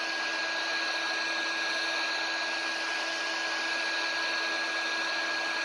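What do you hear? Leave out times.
Electric heat gun with a conical nozzle running steadily on its high setting: a constant blowing rush with a steady high whine and a fainter low hum.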